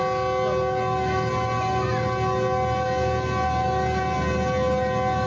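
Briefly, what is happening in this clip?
Train horn sounding a multi-tone chord.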